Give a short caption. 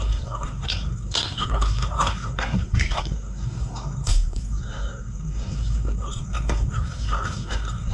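Close-miked eating sounds of a man chewing chicken curry and rice: steady wet chewing and lip smacks, with a few sharper clicks standing out.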